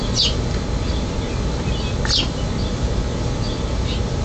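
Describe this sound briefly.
Northern cardinal giving sharp, high chip calls.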